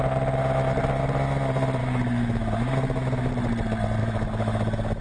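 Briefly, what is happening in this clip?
Engine of a small vehicle heard onboard at speed on a circuit, running under steady load.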